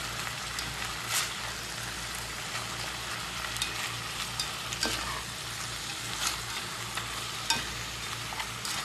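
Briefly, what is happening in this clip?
Chicken pieces with onion, garlic and tomato paste sizzling in a pot on a gas stove, a steady hiss. A spatula stirring through the pot adds scattered scrapes and taps.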